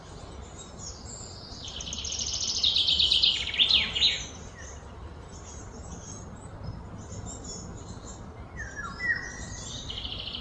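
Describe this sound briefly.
Birds calling over a steady low background rumble.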